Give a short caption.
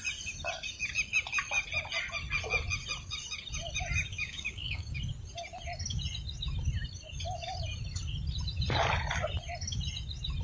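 Birds calling in quick repeated notes over a low wind rumble.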